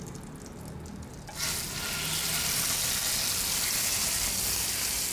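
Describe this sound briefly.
Marinated chicken sizzling in hot butter and olive oil in an electric skillet.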